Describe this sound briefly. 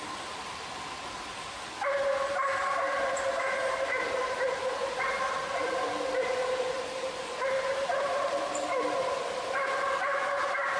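Russian hounds baying almost without a break while running a hare.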